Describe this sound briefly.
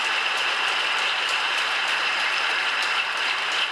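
Audience applause.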